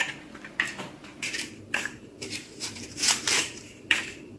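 Paper cupcake liners being peeled one by one off a nested stack and set down on a wooden table: a run of faint, short, irregular crinkles and rustles that cuts off suddenly near the end.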